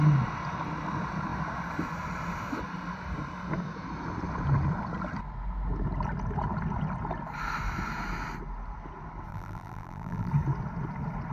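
Underwater sound on a scuba dive: a steady rushing noise with a few short low knocks, and a louder hiss of bubbles about two-thirds of the way through.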